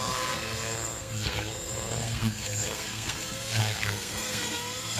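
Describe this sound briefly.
Gaui X3 electric RC helicopter flying, its Scorpion 2520-1880Kv brushless motor and 360 mm rotor blades giving a steady whine.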